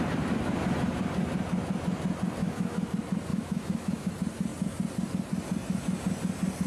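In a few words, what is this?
diesel locomotive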